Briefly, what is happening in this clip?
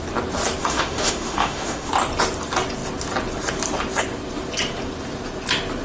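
Close-up sounds of eating corn on the cob.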